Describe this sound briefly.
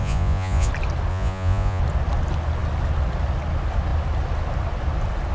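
River water flowing steadily over a shallow bank, with a low rumble underneath.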